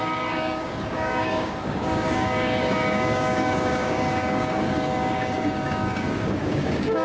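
Freight train's locomotive air horn sounding several tones together in long blasts with brief breaks, then two shorter blasts near the end, over the rumble and clatter of the passing train.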